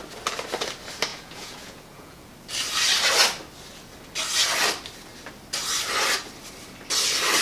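Four slow slicing strokes of a freshly sharpened leaf-spring steel cleaver cutting through a sheet of paper, each a crisp swish lasting most of a second. They are a sharpness test of the newly honed edge.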